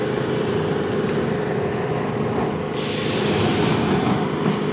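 Propane-fired crack-filling machine running with a steady hum. About three seconds in, a loud hiss rises over it for about a second, then stops.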